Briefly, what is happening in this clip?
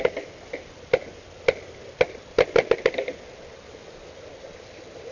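Paintball markers firing.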